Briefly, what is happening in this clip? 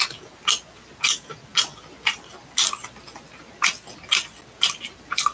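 A man chewing boneless fried chicken close to the microphone.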